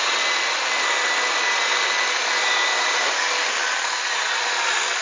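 Two small cordless one-hand chainsaws, a Stihl GTA 26 and a Batavia 18 V Nexxsaw, running together and cutting through 6×6 square timber: a steady motor whine with the rasp of the chains in the wood.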